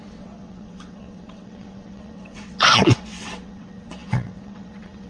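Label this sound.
sneeze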